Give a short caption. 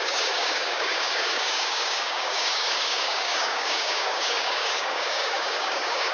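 Steady, loud hissing and rumbling factory noise from a car-body paint shop, with brief brighter surges of hiss now and then.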